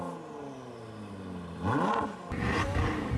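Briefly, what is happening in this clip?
A rapid series of supercar engine revs cut together from different cars, including the Ford GT, Bugatti Chiron and Ferrari 458 Speciale, each a short blip of the throttle rising and falling in pitch, with abrupt changes in sound between clips.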